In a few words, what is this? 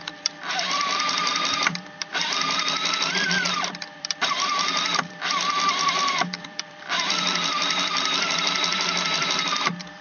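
sewing machine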